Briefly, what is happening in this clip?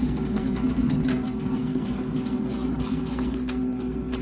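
A steady low motor hum throughout.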